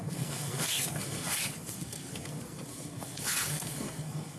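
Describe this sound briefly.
2011 Dodge Charger SE's 3.6-litre V6 engine running under throttle at about 2000 rpm, heard from inside the cabin, while traction control activates.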